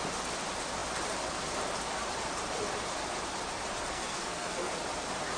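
Steady rain falling, an even hiss with a few louder patters about half a second in.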